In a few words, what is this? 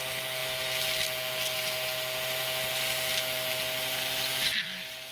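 vacuum cleaner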